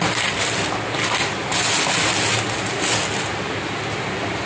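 Irregular short rustles and scrapes as oil palm mushrooms are trimmed with a small utility knife, about five in a few seconds.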